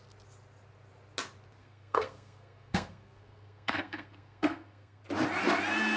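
A handful of sharp hard knocks and clacks, then about five and a half seconds in an electric countertop blender switches on and runs steadily with a high whine, blending a capsicum and chilli sauce.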